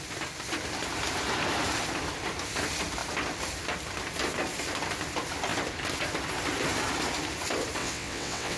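Small waves breaking and washing up onto a sand beach: a steady rush of surf with scattered short clicks and crackles through it.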